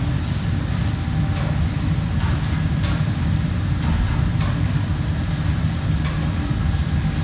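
Commercial kitchen ambience: a steady low machine hum with faint, scattered clinks and ticks of utensils and pans.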